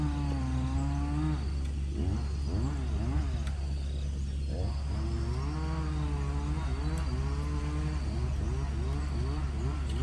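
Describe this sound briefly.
A flying insect buzzing close by, its pitch wavering and swooping up and down as it moves around. A steady low rumble runs underneath.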